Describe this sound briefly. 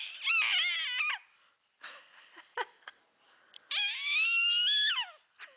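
Four-month-old baby squealing loudly.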